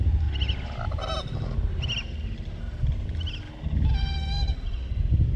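Wild birds calling over a low wind rumble on the microphone: several short high chirps, then one longer call with several pitches stacked, about four seconds in.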